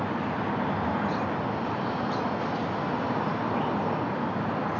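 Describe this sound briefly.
Steady outdoor background noise like distant road traffic.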